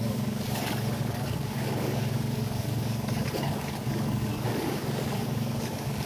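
A small engine on an outrigger fishing boat running steadily: an even, unchanging low hum, with a light wash of wind and water over it.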